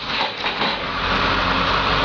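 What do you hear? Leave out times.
Diesel engine of a John Deere wheel loader running hard as its forks shove a pickup onto a stack of cars in a car crusher.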